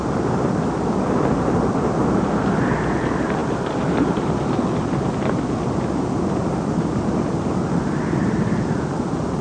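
Hooves of several galloping horses, heard as a steady, dense rumble with no distinct beats.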